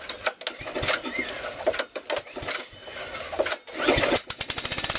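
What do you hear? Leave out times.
An Exmark mower's small engine being cranked over and sputtering in irregular bursts without settling into a steady run. It is hard-starting because the choke is not fully on.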